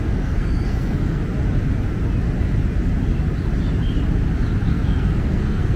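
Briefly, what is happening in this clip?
Steady low outdoor rumble with faint, scattered bird chirps.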